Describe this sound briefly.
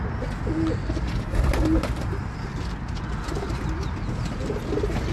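Doves cooing in low, short repeated coos.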